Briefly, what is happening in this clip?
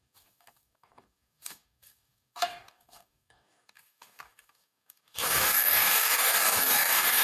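Dyson V8 cordless vacuum, used handheld with a nozzle tool: a few handling clicks.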